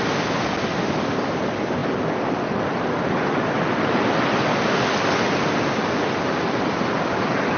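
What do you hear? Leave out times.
Ocean surf breaking on a beach.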